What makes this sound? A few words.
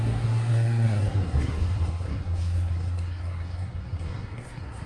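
motor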